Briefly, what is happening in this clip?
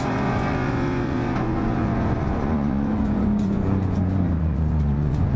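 GT race car engine heard onboard at racing speed, its pitch climbing under acceleration, dropping sharply at each upshift and falling away under braking and downshifts.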